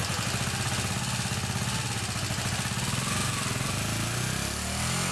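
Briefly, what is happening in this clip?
Honda Super Dream parallel-twin engine running just after starting, with a rough, uneven idle.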